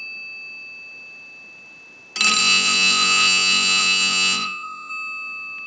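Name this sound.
telephone bell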